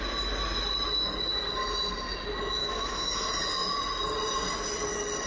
14 wird nicht mehr gebraucht